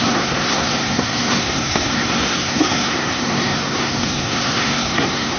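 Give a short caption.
Sliced onions sizzling as they fry in hot ghee in a stainless steel pot, stirred with a wooden spoon.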